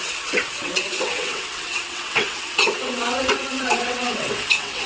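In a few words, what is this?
stirring pot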